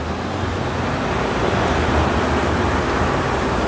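A steady rushing noise, like wind or surf, that swells in just before and holds evenly throughout.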